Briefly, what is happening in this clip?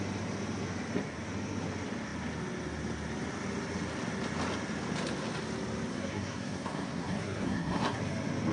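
Diesel engine of a Halla 130 wheel excavator running steadily as it digs and loads concrete rubble. Scattered clanks and knocks from the bucket and broken concrete cut through.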